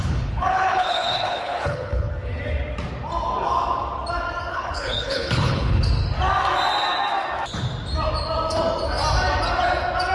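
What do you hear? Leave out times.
Volleyball rally in a gymnasium: players' voices calling and shouting, with the slaps of the ball off hands and floor, echoing in the large hall.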